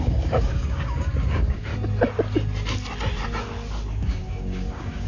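A Labrador panting close by, quick rough breaths.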